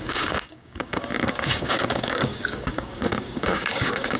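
Handheld camera being moved and handled close against clothing: a run of irregular rustles and scratches from fabric and fingers on the microphone, with a brief drop to near silence about half a second in.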